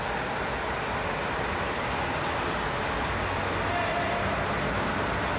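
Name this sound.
train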